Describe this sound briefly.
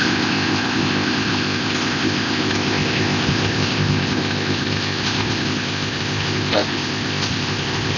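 A vehicle engine running steadily at low revs, its pitch stepping up and down slightly a few times, with a few faint ticks over it.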